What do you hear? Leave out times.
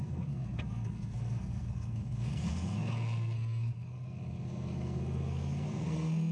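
Chevy 5.3 L LM7 V8 swapped into a Dodge Dakota, heard from inside the cab while driving.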